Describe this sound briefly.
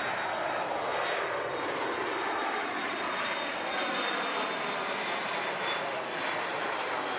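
Jet airliner's engines passing close by, a loud steady rush with a pitch that slides downward as it goes past.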